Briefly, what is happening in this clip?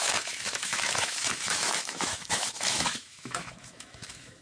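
Kraft paper envelope being torn open and crinkled by hand, in dense irregular bursts.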